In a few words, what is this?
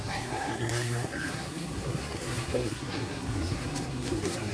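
rooster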